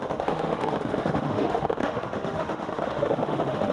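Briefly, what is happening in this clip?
Skateboard wheels rolling loudly over tiled paving.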